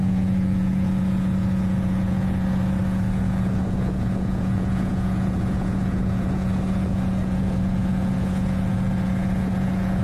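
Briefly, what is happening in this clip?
Wooden passenger boat's engine running steadily under way, a constant low hum that does not change.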